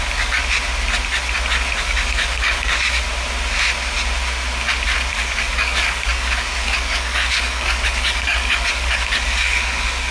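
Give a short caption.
Extra-fine steel nib of a TWSBI Eco fountain pen scratching across paper while writing. It is faint, made of many short, irregular strokes and ticks as the nib touches down and lifts between characters.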